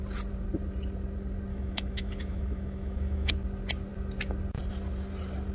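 A faint steady hum with a handful of light, sharp clicks: a blade snipping strings of melted hot glue as they are drawn up from the glue pot onto a bead.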